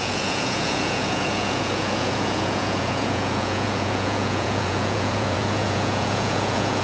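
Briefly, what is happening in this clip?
Twin-screw extruder and pelletizer line running.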